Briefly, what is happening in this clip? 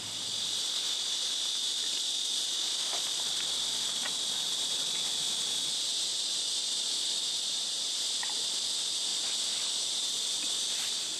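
Insects trilling in a steady, high-pitched chorus.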